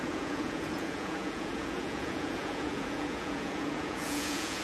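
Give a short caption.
Barcelona Metro Line 1 train of the 4000 series departing a station platform.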